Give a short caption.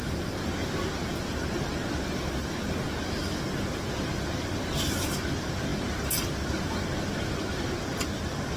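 Steady low rumble, like distant road traffic, runs under a noodle meal.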